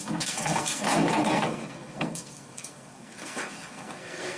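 Wire cooking racks of a Masterbuilt 30-inch electric smoker clinking and rattling as racks of ribs are slid onto them. There is a sharp click at the start, a busier clatter in the first second or so, and then a few lighter clicks.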